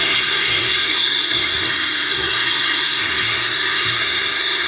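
Air-ride suspension compressor running steadily, a high whine with a low pulsing, pumping up the air shock to raise the motorcycle.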